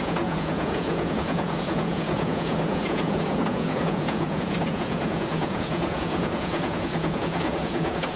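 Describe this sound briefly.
Narrow-gauge train hauled by an ÖBB class 298 steam locomotive, heard riding along on board: steady running noise with a quick, even, regular beat.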